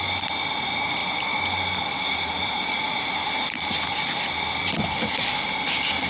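Light handling noises as a taco is topped with sour cream and folded by hand on a plate: a few short clicks and taps, the sharpest about 3.5 and 4.5 seconds in, over a steady high-pitched hum.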